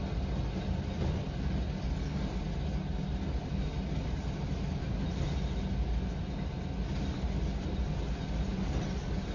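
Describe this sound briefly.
City bus driving, its engine and tyre noise heard from the driver's cab as a steady low rumble.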